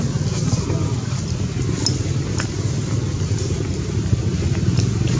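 A steady low engine hum, like a motor vehicle running, with faint scattered high ticks above it.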